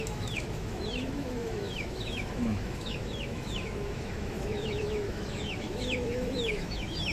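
Domestic pigeons cooing in a loft: low, rising-and-falling coos every second or so, over a steady run of short, high, thin squeaks that sweep downward, often in pairs, as a squab begs while being fed.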